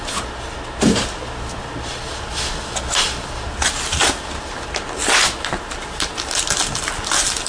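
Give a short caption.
Hands opening a 2012-13 Panini Intrigue Basketball card box: irregular rustles, scrapes and crinkles of cardboard and wrapping.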